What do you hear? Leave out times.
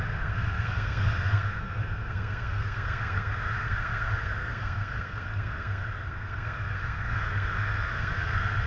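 Wind noise from the airflow over a paraglider pilot's camera microphone in flight.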